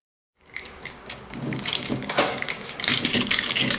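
A bunch of keys jingling, with sharp metal clicks at a front door's keyed lock, starting about half a second in and growing louder and busier.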